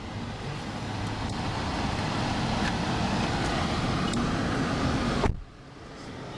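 Road vehicle and traffic rumble, building gradually, with a sharp thump at the start and another about five and a half seconds in, each followed by a sudden drop in level.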